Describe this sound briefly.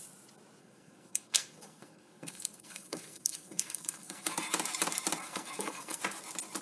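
Whole spices and seeds being dry-roasted in a small nonstick pan and stirred with a spatula.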